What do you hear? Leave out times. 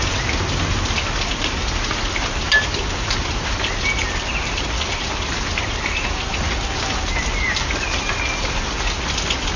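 Steady rain falling.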